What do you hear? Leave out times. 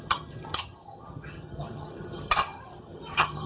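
A spoon clinking against a glass bowl while stirring chopped tomato and onion: about a dozen sharp, irregular clinks.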